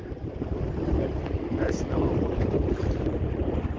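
Wind buffeting the microphone, with small waves lapping in shallow sea water.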